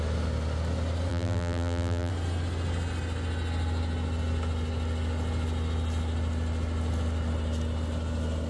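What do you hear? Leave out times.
Case IH Puma 180 CVX tractor's six-cylinder diesel engine running steadily.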